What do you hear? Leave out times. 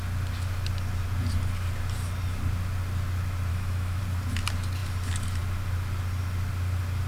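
Steady low hum.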